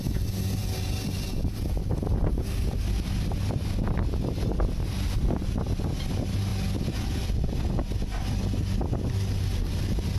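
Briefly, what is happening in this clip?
Longline being hauled aboard a fishing boat in rough sea: heavy wind on the microphone over engine and sea noise, with scattered knocks as line and fish come over the hauler.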